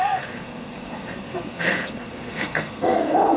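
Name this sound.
puppy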